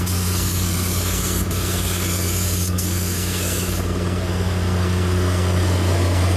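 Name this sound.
spray gun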